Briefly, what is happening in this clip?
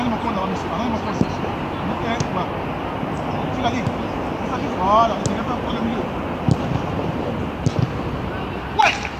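Outdoor training-pitch ambience: faint children's voices and calls in the distance, with scattered sharp knocks.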